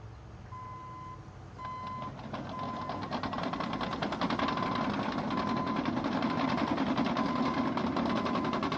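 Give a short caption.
Caterpillar D6N LGP crawler dozer's diesel engine running with dense track clatter.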